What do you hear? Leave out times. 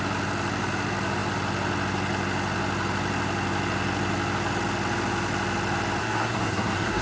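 Ebro 460 tractor's Perkins four-cylinder diesel engine running steadily while it powers the hydraulic crane, its note shifting slightly a couple of times as the crane is worked.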